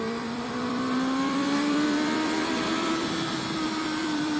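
Motorcycle engine pulling under throttle at freeway speed, its note rising over the first three seconds or so, then levelling off and dropping slightly, over a steady rush of wind and road noise.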